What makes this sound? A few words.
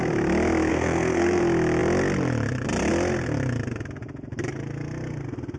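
ATV engine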